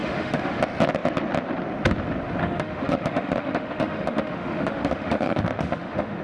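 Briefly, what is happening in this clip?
Aerial fireworks display: a rapid, unbroken string of bangs and crackling bursts, many close together.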